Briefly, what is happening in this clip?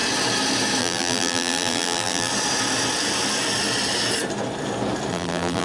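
Wood bandsaw converted to cut metal running steadily while its blade saws through a quarter-inch aluminum bar.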